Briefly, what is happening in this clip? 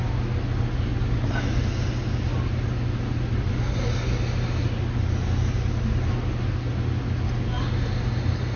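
A steady low hum.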